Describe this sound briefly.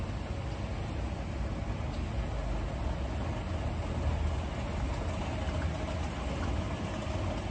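Hitachi escalator running, a steady low mechanical rumble of its moving steps and drive, heard from on board the escalator.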